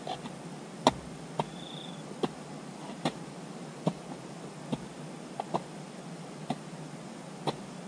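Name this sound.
knocks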